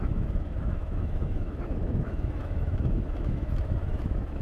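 Motorcycle engine running at low speed on a rough, stony dirt track, with a steady low rumble and small irregular knocks and rattles from the bumps.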